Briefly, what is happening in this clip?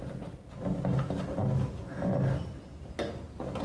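Hands working on the parts of an electric water heater (geyser), plastic cover and metal fittings: irregular soft knocks and scrapes with a few sharp clicks.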